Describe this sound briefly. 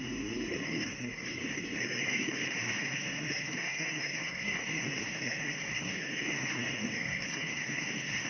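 Dirt bike engine running under way, its pitch rising and falling as the throttle is worked, heard from a helmet camera on the rider.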